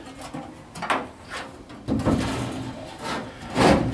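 Furnace blower assembly's sheet-metal housing scraping and knocking as it is handled and lifted onto the top of the cabinet: a series of short rubs and bumps, a longer scrape in the middle and the loudest scrape near the end.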